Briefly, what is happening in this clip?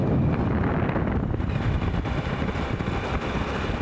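Motorcycle running at riding speed, its engine under heavy wind buffeting on the microphone.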